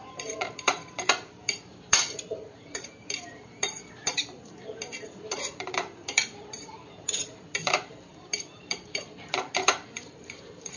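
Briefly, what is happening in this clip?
Metal fork and spoon clinking and scraping against a ceramic plate as instant noodles are stirred into their sauce, in a rapid, irregular run of clinks.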